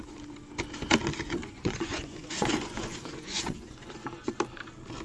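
Cardboard box being opened and handled by hand: irregular scrapes, rustles and light knocks of cardboard.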